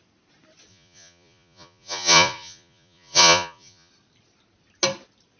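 Metal utensils clattering against a metal cooking pot: two loud clanks about a second apart, then a lighter one.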